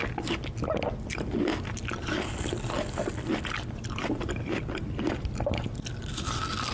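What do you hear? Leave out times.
Close-miked eating sounds: bites and chewing of soft green fruit balls, a continuous run of small crunches and mouth clicks.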